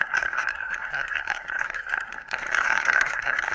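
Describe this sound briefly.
Mountain bike riding along a bumpy dirt forest track: a steady rushing noise with frequent knocks and rattles as the bike goes over the bumps.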